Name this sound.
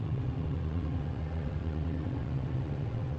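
wheel loader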